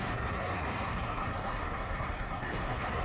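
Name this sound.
tractor engine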